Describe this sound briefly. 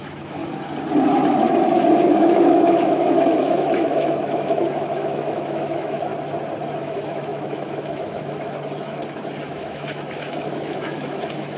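Small solar-powered fountain pump running with a steady hum, its jet of water splashing into a plastic tub.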